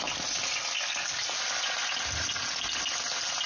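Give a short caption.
Fish frying in hot oil in a karahi: a steady sizzle dotted with small crackles.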